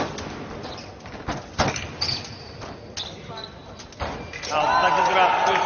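Fencers' feet stamping and knocking on the foil piste in a string of sharp thuds and clicks during a bout exchange. About four and a half seconds in, a loud held, slightly falling tone with voices over it sets in as the scoring lights go on for a touch.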